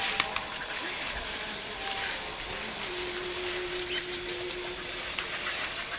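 Hunting dogs sniffing and rustling through undergrowth at a rat hole, over a steady high-pitched insect drone.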